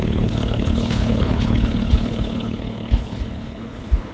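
Porsche 718 Cayman GT4 RS's 4.0-litre flat-six idling steadily through a Fi valvetronic exhaust with catless downpipes. It fades near the end, with a few short low thumps.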